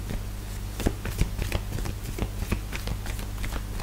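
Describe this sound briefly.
A deck of oracle cards being shuffled by hand.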